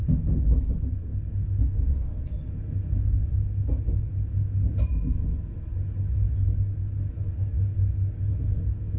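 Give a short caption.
Train running on rails, heard from the driver's cab as it comes into a station: a steady low rumble with scattered clicks and knocks from the track.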